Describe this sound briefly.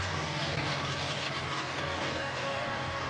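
GO Transit commuter train of bilevel coaches passing on the main line: the rumble and clickety-clack of the coach wheels on the rails.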